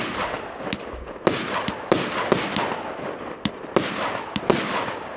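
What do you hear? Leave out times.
A 200-shot, 1-inch fireworks cake firing.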